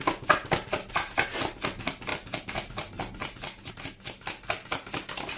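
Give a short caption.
A tarot deck being shuffled overhand.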